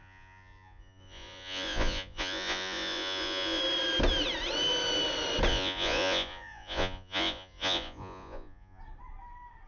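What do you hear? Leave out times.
Mitsushi 12-volt cordless drill, set to its low-speed, high-torque gear, driving a 2-inch gypsum screw into wood. It runs in a few short bursts.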